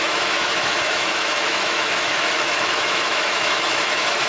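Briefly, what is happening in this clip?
Diamond Fireworks Mammoth Volcano fountain firework burning.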